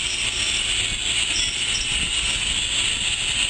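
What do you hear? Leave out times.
Steam locomotive and tender moving slowly past, with a steady hiss.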